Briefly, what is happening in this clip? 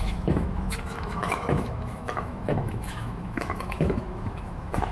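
Pickleball paddles striking the plastic ball.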